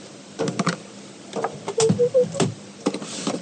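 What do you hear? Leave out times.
Cardboard boxes being handled and stacked onto a shelf: irregular taps, knocks and scrapes of card against card.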